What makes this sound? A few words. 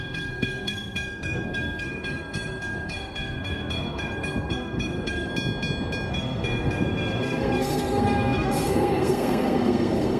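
crossing bell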